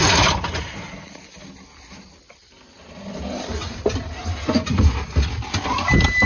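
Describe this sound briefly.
Skid loader seat being slid forward on its rails after its release lever is pulled.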